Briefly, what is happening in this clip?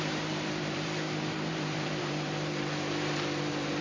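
Outboard motor of a Haines Hunter 445F runabout running steadily at cruising speed, a constant drone over the rush of water and wind as the boat planes along.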